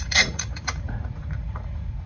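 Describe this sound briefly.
Light metallic clicks and ticks of a bolt being fitted by hand into an exhaust pipe flange at the manifold.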